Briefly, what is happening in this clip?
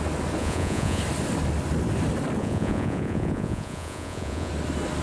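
Wind buffeting the microphone on a boat out on open water, over the steady low drone of the boat's motor.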